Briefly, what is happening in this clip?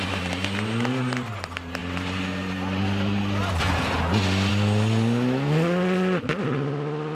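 Rally cars on a snowy special stage, one after another, engines revving hard with the pitch repeatedly climbing and dropping through gear changes and lifts, along with bursts of hissing noise from tyres and thrown snow.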